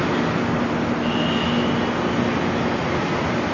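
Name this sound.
road traffic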